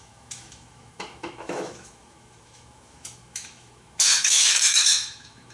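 An African grey parrot rummaging through toys in a wooden drawer: scattered clicks and knocks, then about a second of loud clattering about four seconds in.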